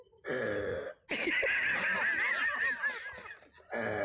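Exaggerated comedy burps for a 'baby' being burped: a short burp about half a second in, then a long, loud, warbling high-pitched one, then another short burp near the end.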